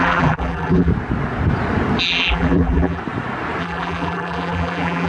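A single short, harsh chirp from a fledgling starling about two seconds in, over steady outdoor background noise with a few soft knocks.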